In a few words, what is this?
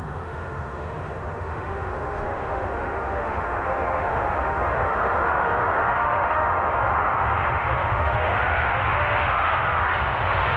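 jet airliner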